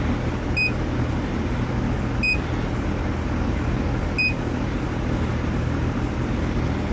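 Bluetti AC200P power station's touchscreen beeping as its menu buttons are tapped: four short, high beeps, a second or two apart, over a faint, steady low hum.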